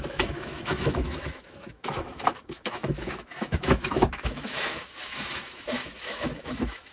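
Rustling and clattering of small objects being handled and moved about, irregular knocks and clicks, as someone rummages through things searching for a battery.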